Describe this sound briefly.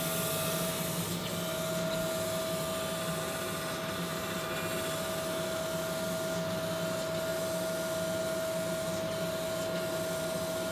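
Crankshaft grinding machine running, its grinding wheel lightly grinding a crankshaft main bearing journal under coolant.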